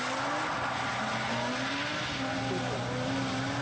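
BMW E36 coupe's engine revving in several climbing sweeps, each dropping back, as the car drifts sideways, over a steady hiss of tyres on wet tarmac.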